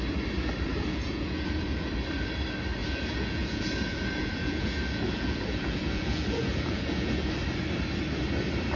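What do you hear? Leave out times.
Freight train of covered hopper cars rolling past.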